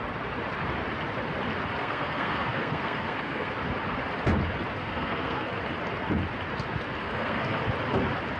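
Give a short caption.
Heavy rain pouring steadily, a dense continuous hiss of rain on the ground and roofs.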